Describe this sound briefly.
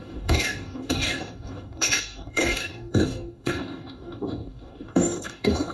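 Metal fork and knife clinking and scraping against a ceramic dinner plate while cutting and picking up food.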